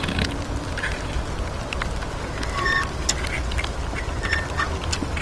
path of seasons, vineyard, piramida - soft rain, wires
12 August 2014, ~20:00